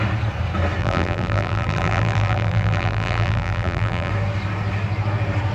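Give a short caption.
Diesel engine of a small asphalt roller running steadily, a low drone with a strong hum.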